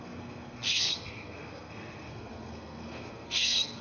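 Scrub jay screeching: two harsh, rasping calls, one about a second in and another near the end.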